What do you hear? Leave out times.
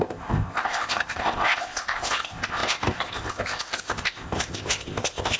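Plastic packaging crinkling and rustling by hand, with many light clicks and taps as flat plastic packets are handled and slotted into a clear plastic organizer box.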